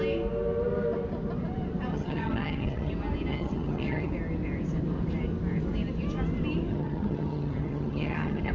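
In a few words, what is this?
rumble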